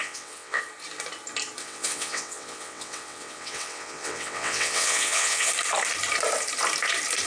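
Whole spices sizzling and crackling in hot ghee and oil in a pressure cooker as they fry, the sizzle growing louder from about halfway. A spoon stirs them, clicking against the pot.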